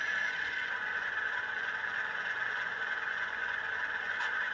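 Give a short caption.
Bachmann model Class 47 diesel locomotive running slowly along the track, giving a steady squealing whine from its motor and wheels.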